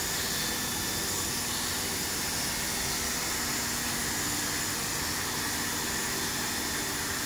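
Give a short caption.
Cosmec Conquest 515 CNC router running.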